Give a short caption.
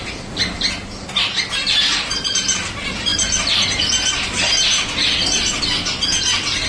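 A flock of giant zebra finches calling.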